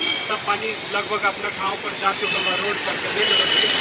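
Busy street traffic with motorcycles and rickshaws passing and people talking. A vehicle horn sounds briefly near the end.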